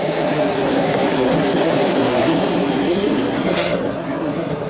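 A 1966 Ford Mustang's engine idling steadily, under a broad rushing noise that swells over the first couple of seconds and then fades. There is a short click near the end.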